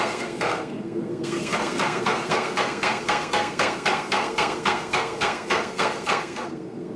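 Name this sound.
power hammer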